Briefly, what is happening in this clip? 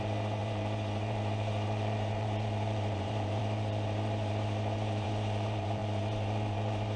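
Engine running at a steady speed: a constant low hum with several steady higher tones over it.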